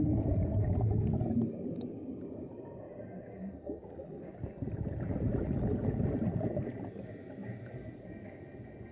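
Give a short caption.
Scuba exhaust bubbles from a diver's regulator gurgling and rumbling underwater in three surges, one with each exhalation. The first surge is the longest and loudest, with quieter gaps for each inhalation in between.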